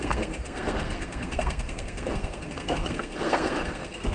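Mountain bike's rear freehub ticking faintly as the rear wheel freewheels, a run of small ratchet clicks.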